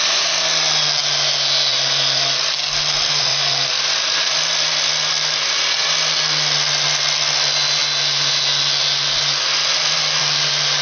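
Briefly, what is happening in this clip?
Angle grinder with a scouring pad disc rough-polishing the steel head of a masonry hammer, running steadily with the disc against the metal.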